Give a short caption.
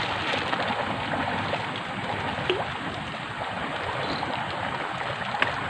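Steady rushing of a flowing river, with a few faint clicks.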